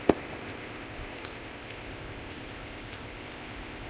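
Fast, turbulent river water rushing past in a steady wash of noise. A single sharp knock stands out just under half a second in.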